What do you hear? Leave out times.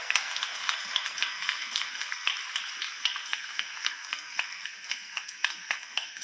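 Audience applauding, faintly.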